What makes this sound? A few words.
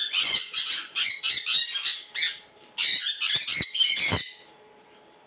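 lorikeet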